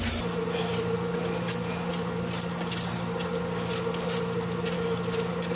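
Vegetable peeler scraping the rough skin off a pear in a run of quick, light, irregular strokes, over a steady low hum that starts about half a second in.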